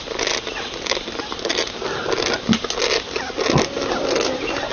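Dry leaf litter and twigs crackling and rustling as they are pushed aside and handled, in irregular crunches, with one sharper snap about four seconds in.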